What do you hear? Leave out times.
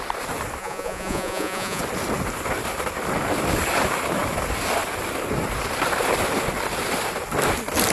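A sled sliding downhill on snow: a steady hiss of snow scraping under the sled with wind rushing over the microphone, growing louder as it picks up speed.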